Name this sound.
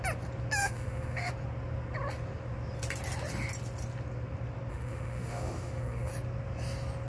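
dog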